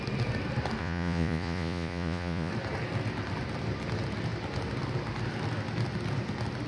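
Model electric train rolling along the layout track: a steady rumble of wheels on rail with a faint crackling clatter.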